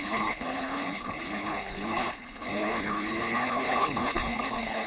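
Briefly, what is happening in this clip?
Dirt bike engine, heard from on board, revving up and down over and over as the rider opens and closes the throttle and shifts through the gears.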